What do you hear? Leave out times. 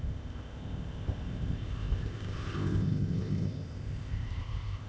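Tazer Mini electric scooter riding along a street: steady wind and road rumble on the scooter-mounted microphone.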